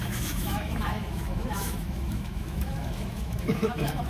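Steady low rumble of restaurant background noise with faint chatter from other voices, and a brief voice sound near the end.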